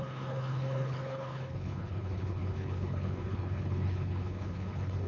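Steady low mechanical hum from a stationary train's equipment. About two seconds in, its pitch drops and a higher tone in it stops.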